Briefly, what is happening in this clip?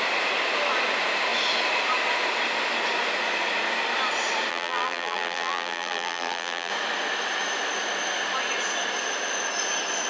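E7 series Shinkansen train pulling into the platform, its running noise and motor whine slowly falling in pitch and fading as it slows.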